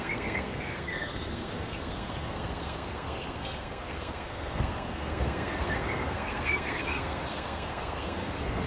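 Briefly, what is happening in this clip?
Outdoor nature ambience: a steady high-pitched insect trill with scattered short chirps, over a hiss that swells and fades several times.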